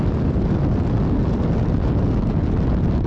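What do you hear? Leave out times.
Steady wind rush on the microphone of a BMW S1000XR motorcycle being ridden, with its inline-four engine running underneath. The level stays even, with no clear revving or gear changes.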